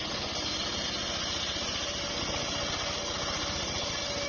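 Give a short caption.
Homemade circular saw bench ripping timber lengthwise: the large blade hisses through the wood in several long passes. Between the passes the machine runs on with a lower, steadier hum while the blade spins free.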